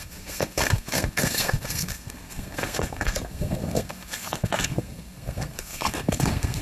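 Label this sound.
playing cards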